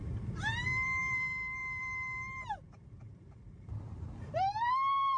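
A man's voice in long, high-pitched wailing yells over car cabin rumble: one wail about half a second in rises, holds steady for two seconds and drops away, and a second rising wail starts near the end.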